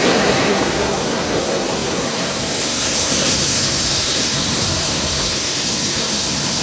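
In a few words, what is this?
heat press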